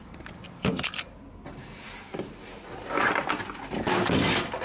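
Handling noise as a camera is set down on a desk and a hand moves about the computer case: a few light, separate knocks and clicks, then a cluster of sharper clicks about four seconds in.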